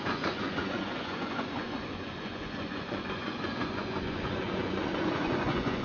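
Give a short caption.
Electric-hauled container freight train rolling past close by: a steady rumble with a dense clatter of wagon wheels on the rails, swelling and easing as the wagons go by.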